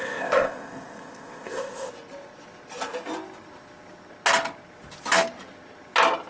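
Workbench handling noise: about five sharp knocks and clacks as a chassis and circuit-board panels are picked up and set down, with faint rustling and scraping between them.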